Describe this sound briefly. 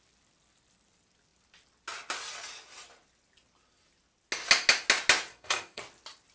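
A wooden spoon stirring curry shrimp in a frying pan.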